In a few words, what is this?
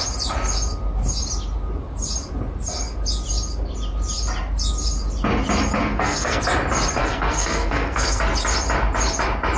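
sparrow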